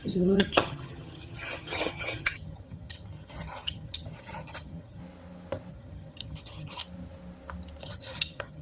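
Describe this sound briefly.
Whole-wheat dough being cut into portions and the pieces handled on a floured countertop: irregular scraping and rubbing against the work surface.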